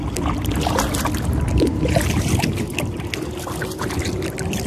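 Kayak paddling: water dripping and trickling off the paddle, with small splashes and light clicks and knocks against the boat.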